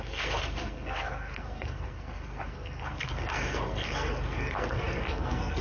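Close-up eating sounds: chewing and mouth smacks with a scatter of short, soft, irregular clicks as rice is eaten by hand.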